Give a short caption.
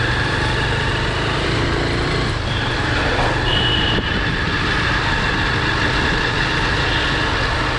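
City road traffic: a steady mix of passing car, motorbike and truck engines, with people's voices in the background.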